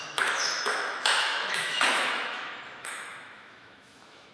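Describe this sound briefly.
Table tennis ball being hit back and forth, clicking sharply off the rackets and the table in quick trains, with a short echo after each hit.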